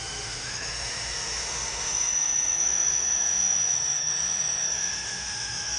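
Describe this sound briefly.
Electric drill held in a StrongArm magnetic drill base, boring into the steel of a thin-skinned gun safe.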